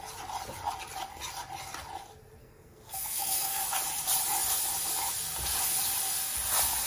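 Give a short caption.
Wooden spatula stirring and scraping around a granite-coated frying pan of foaming melted butter, which sizzles.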